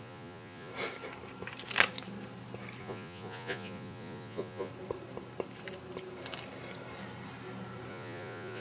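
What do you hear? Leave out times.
A cat biting and tearing at a fresh lettuce leaf held out by hand: irregular crisp crunches, snaps and crinkles of the leaf as it chews.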